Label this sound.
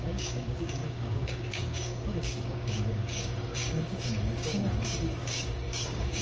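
emery cloth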